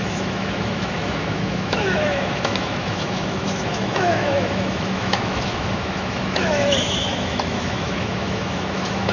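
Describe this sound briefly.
Tennis stadium crowd ambience: scattered spectator voices over a steady low hum.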